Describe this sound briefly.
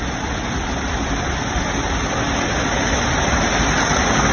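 Cars driving through deep floodwater on a street: a steady rushing wash of water pushed aside by the tyres, with engine rumble underneath. It grows slowly louder.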